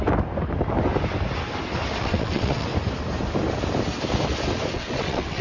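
Airbus A350 airliner's Rolls-Royce Trent XWB jet engines on landing approach as it passes low overhead: a loud, steady rushing jet noise that grows fuller in the middle and eases slightly near the end.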